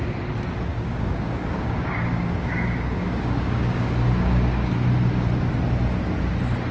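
Steady hiss of rain falling on a wet street, with the low hum of a car engine running underneath, louder from about two seconds in until near the end.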